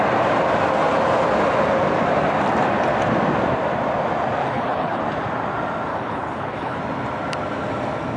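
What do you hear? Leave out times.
Jet engine noise of Airbus A319 airliners at the runway.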